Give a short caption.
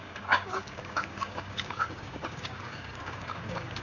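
Close-up eating sounds: scattered wet clicks, lip smacks and chewing as steamed python meat is bitten and gnawed, over a faint steady low hum.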